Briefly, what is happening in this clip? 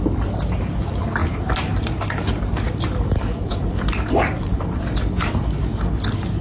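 A person eating close to the microphone: chewing and biting.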